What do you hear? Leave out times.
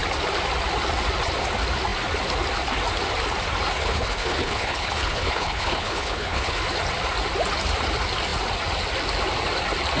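Shallow gravel creek running steadily over stones.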